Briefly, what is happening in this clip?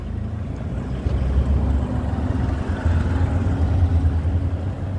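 Road traffic passing on the street alongside.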